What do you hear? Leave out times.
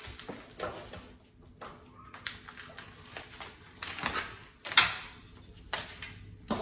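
Plastic packaging of ground beef crinkling and rustling as it is handled and opened, with scattered irregular knocks.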